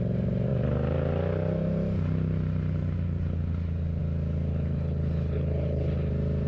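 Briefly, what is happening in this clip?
Yamaha MT-07's parallel-twin engine through an aftermarket M4 exhaust while riding.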